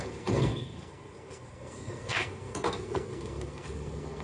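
A heavy thump about half a second in, then a few light metallic clicks and clinks over a faint low steady hum.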